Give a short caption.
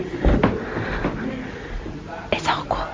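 Hushed, whispered voices.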